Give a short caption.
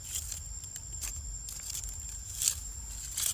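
Steady high insect trill.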